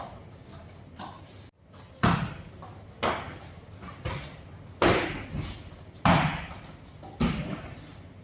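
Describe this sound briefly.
Boxing-gloved punches and kicks landing on free-standing heavy bags and a padded training dummy.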